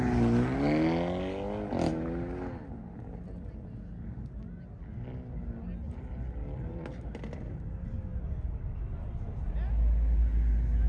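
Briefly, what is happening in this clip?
Hyundai Elantra N's turbocharged four-cylinder engine revving hard as the car launches away.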